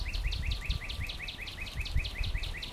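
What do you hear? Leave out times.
Northern cardinal singing: two rising slurred notes.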